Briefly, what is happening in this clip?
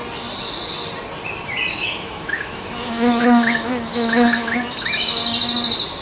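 Forest chorus of insects and birds.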